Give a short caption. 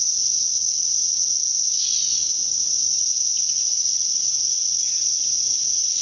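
Steady, unbroken high-pitched chorus of insects trilling.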